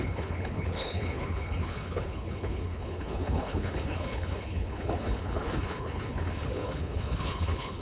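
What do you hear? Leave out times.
Freight train of boxcars and container cars rolling past close by: a loud, steady rumble of steel wheels on the rails.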